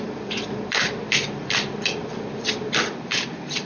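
A deck of oracle cards being shuffled by hand: a run of short, soft card snaps at an uneven pace, roughly two or three a second.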